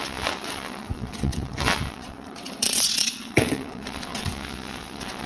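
A plastic courier bag being slit with a box cutter and rustled open. Irregular crinkling, a brief hiss about two and a half seconds in, and a sharp knock just after.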